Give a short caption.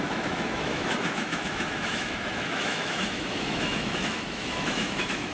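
JR Freight EF66 electric locomotive hauling a long container freight train past, the wagons' wheels clattering over rail joints.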